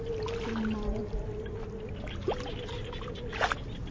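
Shallow muddy water trickling and splashing lightly as hands and a basket trap are worked through it, with a few small splashes, the clearest near the end. A faint steady hum runs underneath.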